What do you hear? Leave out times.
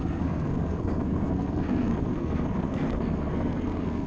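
Steady low rush of wind buffeting a mountain biker's camera microphone, mixed with the rumble of knobby tyres rolling over a rutted dirt track, with small rattles and ticks from the bike.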